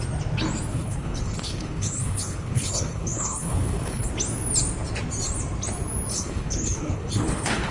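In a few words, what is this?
monkey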